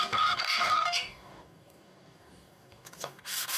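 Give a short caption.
Hand file and steel burnisher strokes on the steel blade of a Darex No. 8 cabinet scraper plane.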